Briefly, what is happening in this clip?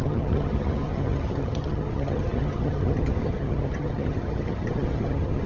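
Steady drone of a semi-truck's diesel engine with tyre and road rumble, heard inside the cab while cruising at road speed.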